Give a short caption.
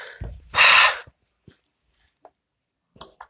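Whiteboard duster rubbing across the board in quick strokes.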